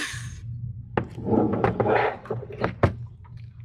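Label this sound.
electric screwdriver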